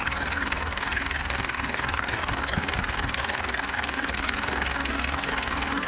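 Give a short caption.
GAZ-69's M-20 four-cylinder side-valve engine idling steadily and evenly while its carburettor idle is being adjusted.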